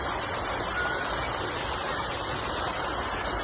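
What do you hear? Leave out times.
Steady rushing of a waterfall, an even hiss of falling water.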